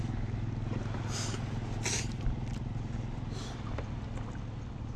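A steady low engine hum, with two short watery splashes about a second and two seconds in and a single sharp knock just after.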